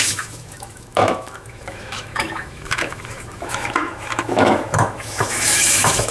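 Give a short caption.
Kitchen tap running into the sink as a plastic microwave noodle bowl is rinsed.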